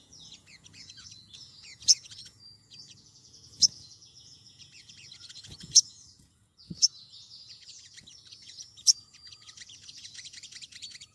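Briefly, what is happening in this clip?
Female olive-backed sunbird calling to attract males.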